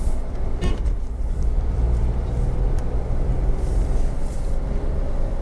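Renault Triber's three-cylinder petrol engine and road noise heard from inside the cabin while cruising at about 60–70 km/h: a steady low rumble with a faint engine hum.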